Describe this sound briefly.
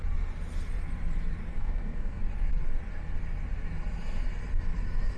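Car driving, heard as a loud, uneven low rumble of road and wind noise.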